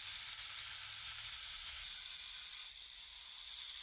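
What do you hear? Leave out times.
Snake hissing.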